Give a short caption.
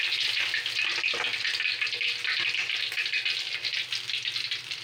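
Fish deep-frying in oil in a wok.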